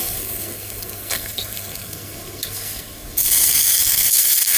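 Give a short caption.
Steak sizzling and crackling on a hot grill grate over charcoal, pressed down under old charcoal irons, with a few sharp clicks.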